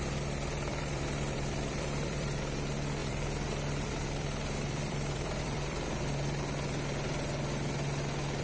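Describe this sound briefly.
Airbus H125 (AS350 Écureuil) helicopter hovering close overhead during long-line work. Its rotor blades make a steady fast beat under the single turboshaft's constant high whine.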